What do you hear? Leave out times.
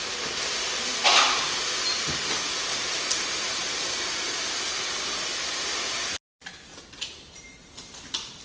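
Steady loud rushing noise of blowing air.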